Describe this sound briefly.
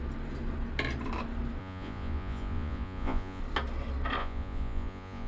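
Electric mixer grinder running steadily, its motor humming as it grinds coconut, green chillies, ginger and cumin into a paste. A few short clinks sound over it.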